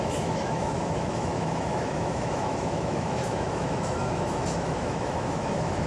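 MTR South Island Line S-Train running at speed through a tunnel, heard from inside the car: a steady rumble and rush of wheels and motors. A few faint, brief high-pitched sounds come and go.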